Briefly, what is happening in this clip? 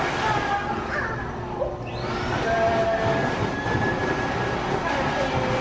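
Build-A-Bear stuffing machine's blower running steadily, blowing fibrefill through the tube into a plush bear while the foot pedal is held down.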